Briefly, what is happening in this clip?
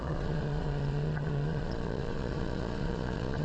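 Kawasaki KRX side-by-side's parallel-twin engine running steadily while driving on a trail.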